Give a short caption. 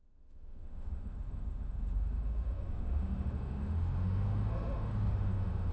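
Classic Porsche 911's air-cooled flat-six heard from inside the cabin, accelerating hard through the gears.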